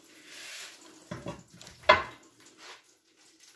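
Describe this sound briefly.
Kitchen handling sounds.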